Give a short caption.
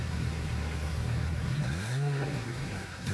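2009 Ford Mustang's 4.0-litre V6 heard at the stock exhaust tailpipe.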